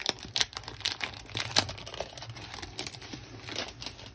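Product packaging being handled, crinkling and crackling in a quick, irregular run that eases off near the end.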